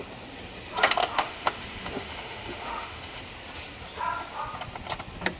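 Scattered sharp metallic clicks and clinks of a ratchet and socket extension working a fuel-rail bolt on a BMW N42 four-cylinder engine, with a quick cluster of clicks about half a second in and single ones later.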